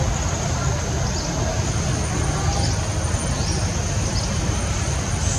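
Steady high-pitched drone of insects, with a second thin, higher insect tone joining about one and a half seconds in, over a steady low rumble.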